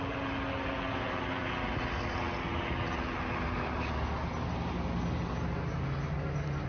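Steady engine rumble with a few held tones over it, the sound of motor traffic or an aircraft passing.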